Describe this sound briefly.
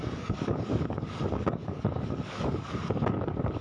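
Passenger train running at speed, heard from an open window: wind buffeting the phone's microphone over the continuous rumble of the train, with a thin steady whine throughout.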